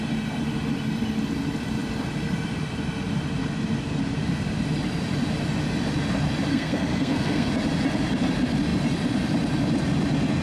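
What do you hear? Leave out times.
Freight train cars rolling past: a steady rumble of steel wheels on rail with clickety-clack.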